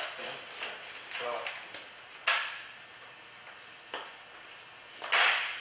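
Sharp clacks of a blower door's metal frame sections being handled and fitted together, a few separate knocks, the loudest near the end.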